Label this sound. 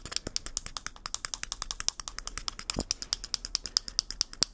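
hand tapping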